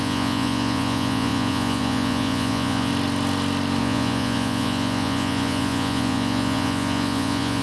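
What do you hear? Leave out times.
Engine running steadily at a constant pitch, powering the hydraulics of an IMT crane while it is worked from its control levers.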